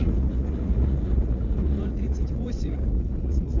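Wind buffeting the microphone, a steady loud low rumble, with a few brief snatches of a man's voice near the end.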